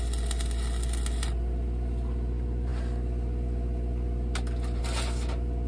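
Stick-welding arc crackling as a 3/32" 7018 rod burns, cutting off about one and a half seconds in when the rod is spent. An engine-driven welder runs steadily underneath, and a few brief scrapes follow near the end as the stub is knocked out of the stinger and a new rod fitted.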